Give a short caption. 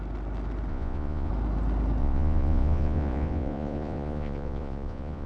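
Lorries and cars passing one after another on a wet road.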